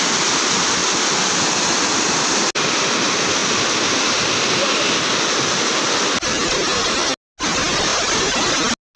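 Loud, steady rush of a waterfall torrent pouring over rocks close to the microphone. The sound cuts out to silence twice near the end.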